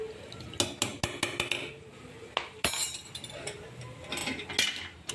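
A steel ladle and other steel utensils knocking and clinking against a stainless steel pot of thick cooked toor dal: a series of sharp, irregular metallic clinks.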